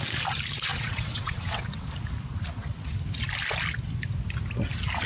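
Hands stirring and scooping in a shallow muddy pool of water: irregular small splashes and trickles, with one louder splash about three and a half seconds in.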